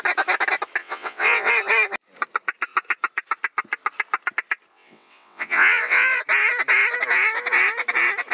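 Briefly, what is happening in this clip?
Hand-held goose calls blown by two or more hunters in quick overlapping runs of short notes, being used to call in ducks.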